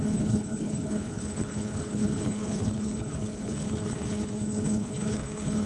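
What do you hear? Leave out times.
Two electric RC plane motors spinning 10x6 direct-drive propellers in flight, a steady whine over rushing air.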